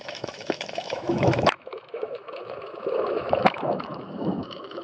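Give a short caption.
Muffled underwater sound picked up by a camera in a waterproof housing.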